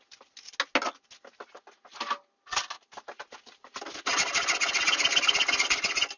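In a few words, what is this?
metal lathe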